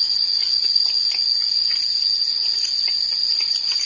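Steady high-pitched drone of a chorus of insects, one even tone that holds without change.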